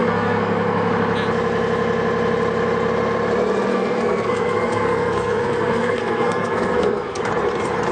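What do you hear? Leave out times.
Diesel engine of a tracked armored personnel carrier running steadily after start-up.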